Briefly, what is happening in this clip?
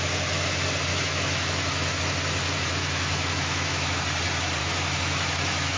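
Carbureted V8 of a hot rod truck idling steadily.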